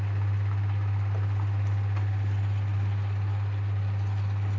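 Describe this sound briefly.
A loud, steady low hum like a motor or fan running, with a few faint clicks of a spatula stirring potatoes in a metal saucepan.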